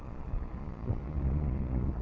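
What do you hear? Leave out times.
Wind and road noise from riding a bicycle along a highway, with motor traffic passing.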